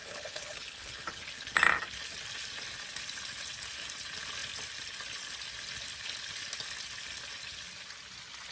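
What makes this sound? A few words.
hiss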